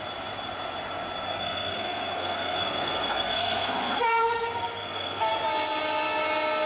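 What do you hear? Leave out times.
Indian Railways Alco diesel locomotive sounding its multi-tone horn in long, nearly unbroken blasts.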